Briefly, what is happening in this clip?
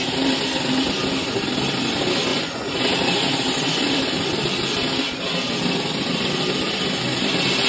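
Handheld electric die grinder running at high speed and cutting into stone: a steady, hissing whine that dips briefly a few times.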